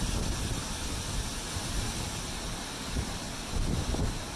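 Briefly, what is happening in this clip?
Storm wind gusting hard against the microphone. After a short break, steady wind and rain noise with a single steady high tone running through it that swells and fades a little.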